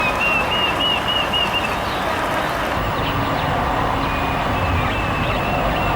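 A bird calling two runs of short whistled notes, about three a second, over a faint steady hum of honeybees flying between their hives and the ponds.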